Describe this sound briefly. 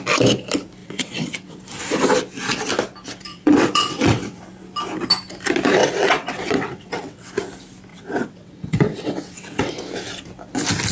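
Cardboard box being opened by hand.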